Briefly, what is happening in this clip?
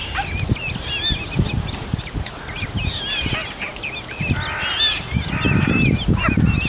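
Mute swan cygnets peeping: a busy run of short, high calls from the brood as they climb the bank.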